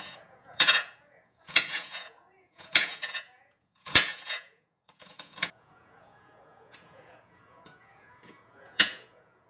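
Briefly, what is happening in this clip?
A kitchen knife chopping green onion on a glass cutting board.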